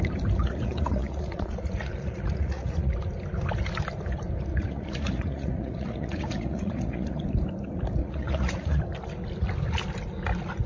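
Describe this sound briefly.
Hands splashing and sloshing through shallow muddy water, with irregular small splashes and squelches as a fisherman gropes for catfish trapped in the pool, over a steady low rumble.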